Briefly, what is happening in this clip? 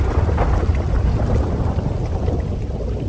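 Rolling thunder over rain.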